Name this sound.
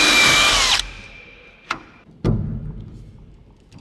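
drill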